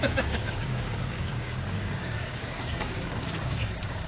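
Old four-wheel-drive jeep engine running steadily at low revs while crawling over a rough, muddy track, with scattered knocks and rattles.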